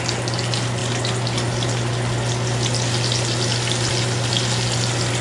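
Papio fish frying in hot grease: a steady sizzle with many small pops and crackles. A steady low hum runs underneath.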